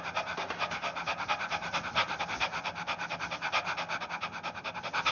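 A person panting rapidly and evenly, about eight short breaths a second, stopping suddenly at the end.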